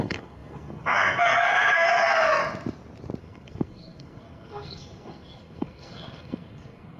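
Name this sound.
rooster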